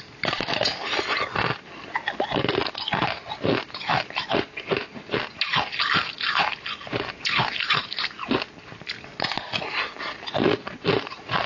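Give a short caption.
Close-miked biting and chewing of a thin, pale sheet of food.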